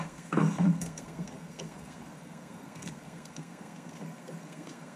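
Hand tools clicking and tapping on a car battery's terminal clamp: a couple of sharper knocks in the first second, then scattered light ticks.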